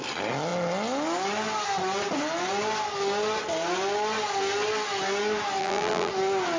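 Car doing a burnout: the engine revs up about half a second in and is held high, wavering, while the spinning rear tyres screech. The sound cuts off suddenly at the end.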